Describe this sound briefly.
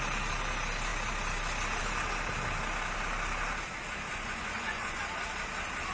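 Steady engine and road noise of a moving vehicle, heard from inside the vehicle.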